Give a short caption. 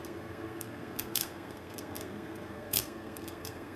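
Small, irregular metallic clicks and ticks of a lock pick and tension wrench working the pin tumblers in the keyway of a Federal Lock 8102 padlock.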